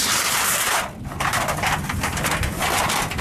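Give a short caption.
Thin titanium sheet of a roll-up stove chimney pipe crinkling and crackling as it is rolled into a tube by gloved hands.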